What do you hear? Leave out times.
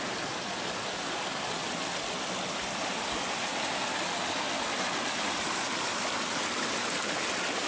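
Shallow stream water rushing and splashing over granite slabs, a steady close-up rush.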